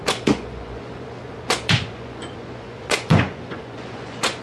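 Slingshot shots hitting a target box: four quick double cracks about a second and a half apart.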